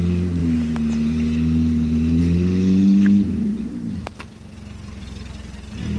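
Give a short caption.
Volkswagen Golf Mk3 hatchback's engine as the car is driven over a grass field, revving up and down through the gears.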